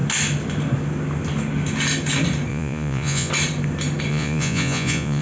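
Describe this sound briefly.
Clicks and knocks of plastic casters being pushed into the sockets of a chrome five-star office chair base as the base is handled.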